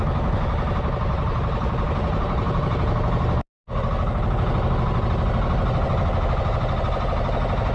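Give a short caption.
Fishing boat's engine running steadily and loudly close by.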